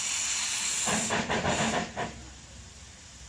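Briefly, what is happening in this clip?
Single Fairlie narrow-gauge steam locomotive straining to start a heavy slate train. Steam hisses in about five loud bursts, some broken into quick runs of sharp chuffs, with quieter stretches between.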